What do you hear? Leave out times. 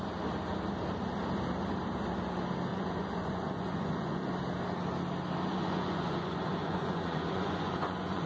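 Heavy-haul ballast tractor's diesel engine running steadily under heavy load, a constant deep hum under dense engine noise, hauling a multi-axle trailer with a transformer.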